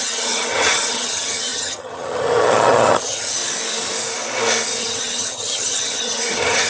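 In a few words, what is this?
knife sharpener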